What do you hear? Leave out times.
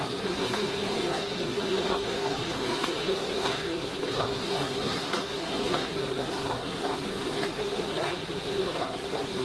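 Paper-folding machine running and feeding folded magazine sheets out onto its delivery belt: a steady hum with a fast, uneven patter of clicks.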